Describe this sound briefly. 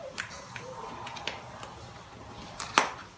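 Paper and cardboard toy packaging being torn open and handled: rustling and crinkling with a few sharp snaps.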